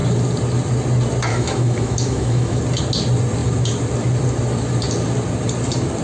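Bechnikha dough frying in hot oil: a steady sizzle with scattered small pops and clicks, over a low steady hum.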